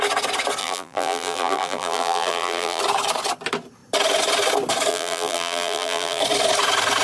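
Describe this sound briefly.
A hand scraper scraping caked dirt off the cabinet of an old Sony Trinitron TV in quick, rasping strokes. The scraping stops abruptly several times and starts again.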